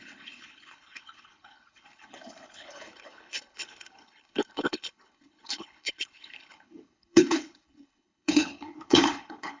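Water pouring steadily from a glass coffee-maker carafe into a glass measuring cup. Then three loud knocks in the last few seconds as the glassware is set down on the stone countertop.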